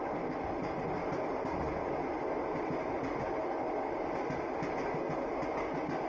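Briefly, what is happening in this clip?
A passenger train running along the track: a steady rolling noise of its wheels on the rails, with scattered clicks from the track.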